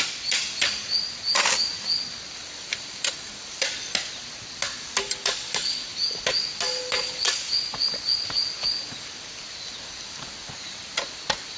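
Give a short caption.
Hand-tool work on wood.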